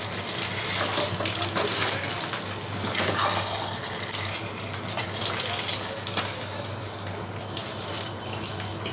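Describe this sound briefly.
Wooden spatula stirring and scraping a thick potato-and-masala gravy in a nonstick pan over the gas flame, with a soft sizzle underneath.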